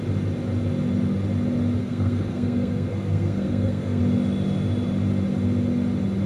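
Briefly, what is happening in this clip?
A steady low hum, with no clear events on top of it.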